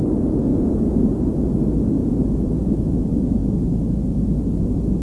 Flying over a landscape. Created by Korg Mono/Polys noise-generator. Made for an atmospheric drone shot.